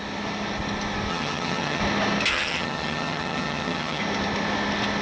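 Steady hiss with a low, even hum underneath, and a short burst of hiss about two and a half seconds in.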